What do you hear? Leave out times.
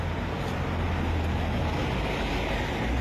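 Road traffic noise: a steady low hum of cars on a city street, with no distinct single event.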